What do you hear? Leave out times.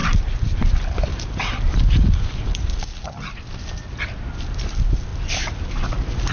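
An adult dog and a puppy play-fighting on grass, with scuffling and short, scattered dog noises.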